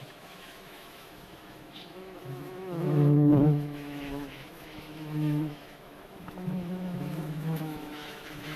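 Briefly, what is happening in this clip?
Cockchafers (May beetles) in flight: the low, droning buzz of their wings, wavering in pitch. It swells loudly several times as a beetle passes close and falls back to a fainter hum in between.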